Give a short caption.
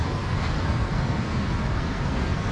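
Wind blowing across the microphone: a steady rumbling buffet with a rushing noise over it.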